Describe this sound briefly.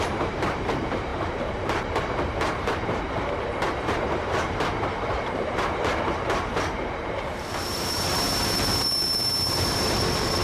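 Loaded bogie hopper wagons of a stone train rolling past close by, their wheels clacking rhythmically over the rail joints.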